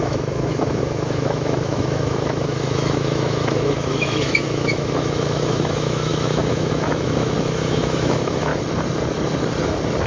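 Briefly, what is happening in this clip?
Motorcycle engine running steadily at cruising speed, with wind and tyre noise from the road.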